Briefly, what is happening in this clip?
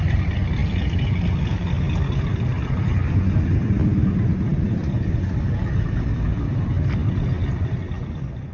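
A car engine idling: a steady low rumble.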